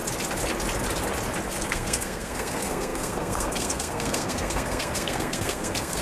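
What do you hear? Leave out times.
Steady heavy rain falling on grass and foliage, a dense hiss full of individual drop ticks.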